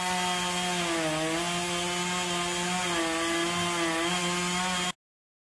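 Chainsaw running at high revs and cutting wood, its engine pitch dipping slightly as the chain bites; it stops suddenly near the end.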